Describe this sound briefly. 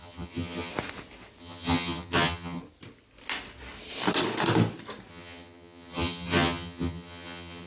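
A partly filled plastic water bottle flipped and landing on a countertop over and over.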